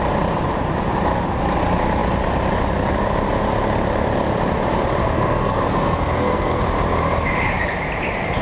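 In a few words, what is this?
go-kart engine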